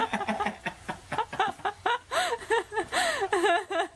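People laughing hard, a run of loud, quick, high-pitched bursts of laughter.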